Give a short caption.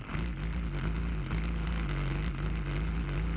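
Racing kart engines at full race pace, the nearby engine note repeatedly rising and falling as the karts accelerate and lift for corners.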